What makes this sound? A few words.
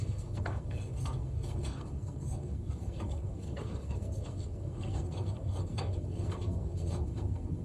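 hex key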